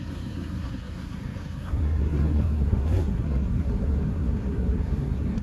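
Land Rover Defender 130 camper's engine running steadily as the truck pulls away. About one and a half seconds in, the sound turns louder and rougher: engine and road noise heard from inside the cab while driving.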